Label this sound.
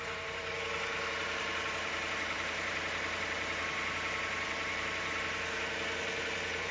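truck engine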